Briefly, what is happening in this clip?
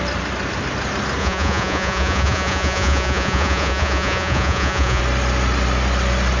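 Diesel engine of a Caterpillar E120B hydraulic excavator running steadily under load as it digs and loads soil into a dump truck.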